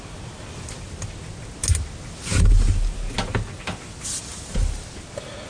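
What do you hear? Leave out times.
Scattered light clicks and taps of small metal parts of a Rose V2-S rebuildable atomizer being handled while an O-ring is taken off.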